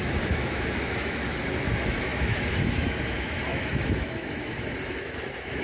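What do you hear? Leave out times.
Outdoor exhibition ambience: a steady low rumble with faint voices of people in the distance.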